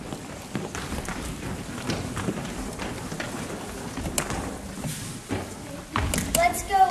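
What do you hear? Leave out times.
Many children's footsteps tapping and shuffling on a wooden gym floor as a group walks across, over a low murmur of voices.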